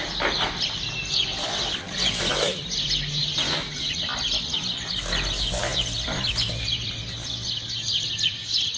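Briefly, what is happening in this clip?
A chorus of small birds chirping continuously, many short high chirps overlapping.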